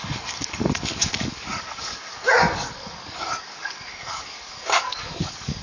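Doberman puppies at play: one short bark about two seconds in, the loudest sound, and a shorter yip near the end, among small knocks and rustling from their scuffling on the grass.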